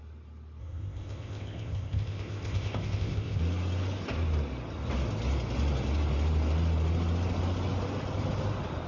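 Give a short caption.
1987 Jeep Comanche's AMC 4.0-litre inline-six running as the truck drives along, with tyre and wind noise.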